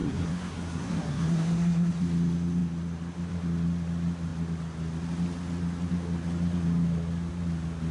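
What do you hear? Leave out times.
Boat outboard motor running steadily at speed, a low even drone, with water rushing along the hull.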